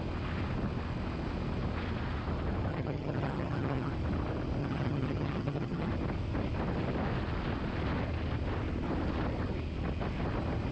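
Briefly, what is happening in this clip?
Motorcycle engine running at a steady cruise, buried in heavy wind noise buffeting the microphone.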